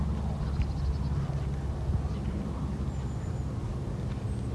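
A horse's muffled hoofbeats on turf under a steady low rumble of wind on the microphone, with a few faint high bird calls.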